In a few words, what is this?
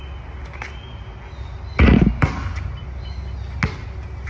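basketball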